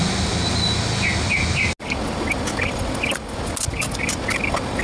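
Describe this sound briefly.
Small birds chirping in short repeated calls.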